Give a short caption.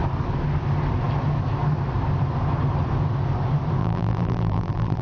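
Car driving along a town street: steady engine and road noise with a low, even hum.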